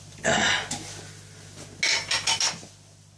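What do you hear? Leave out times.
Clinks and clatter of a glass and bottles being handled on a table.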